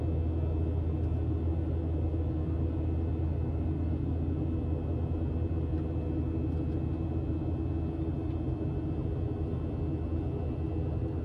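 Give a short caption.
Cabin noise of a Boeing 737-700 in flight, its CFM56-7B jet engines and the airflow making a steady drone with a strong low hum and faint steady whining tones above it.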